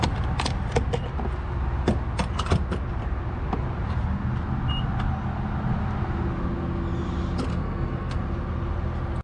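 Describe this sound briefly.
Tuned wagon's engine, heard from inside the cabin.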